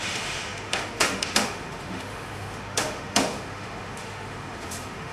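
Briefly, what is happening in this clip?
A large kitchen knife cutting into the thick, spiky husk of a whole durian: a string of irregular sharp cracks and knocks as the blade is worked along the seam.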